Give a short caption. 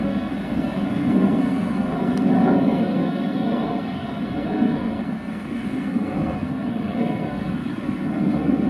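Airbus A320-232 jet airliner climbing out just after takeoff, its twin IAE V2500 turbofans at climb power: a loud, continuous jet rumble that swells and fades unevenly.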